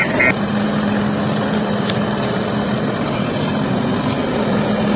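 JCB 3DX backhoe loader's diesel engine running steadily as the machine moves. A warning alarm beeps rapidly, about three beeps a second, and stops about half a second in.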